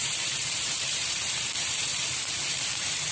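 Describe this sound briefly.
Oil sizzling around a gram-flour tomato omelette frying on a flat griddle, a steady high hiss.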